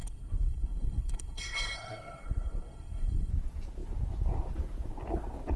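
A couple of sharp metallic knocks, then a struck metal object ringing clearly for about a second and a half before dying away, over a steady low rumble on the microphone.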